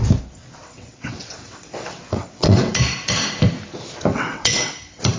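Metal spoon stirring a dry, gritty ground-seed mix in a glass bowl: irregular scrapes and clinks of the spoon against the glass, the loudest cluster a little past the middle.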